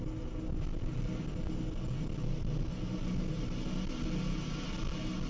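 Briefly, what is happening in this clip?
Falcon 9 first-stage engines running during ascent: a steady, dense low rumble.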